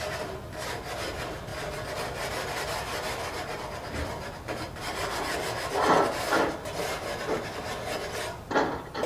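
Scrubbing a barbecue grill with cleaner to wipe grime off: steady rubbing and scraping strokes, with a few harder, separate strokes in the second half.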